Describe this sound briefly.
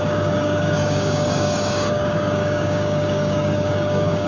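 Electric motor spinning a vertical lapidary disc with a steady hum.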